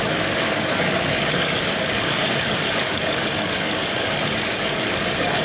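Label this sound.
car engine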